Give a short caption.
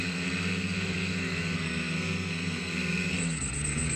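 Quadcopter's electric motors and propellers running steadily at high speed in flight.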